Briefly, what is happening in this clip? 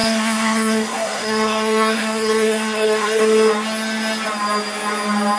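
Electric palm orbital sander running against an oak box, a steady motor hum whose pitch shifts a little under load.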